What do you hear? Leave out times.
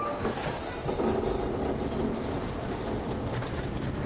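Peter Witt streetcar running along the track, heard from inside the car: a steady rumble and clatter of wheels over the rails and switches.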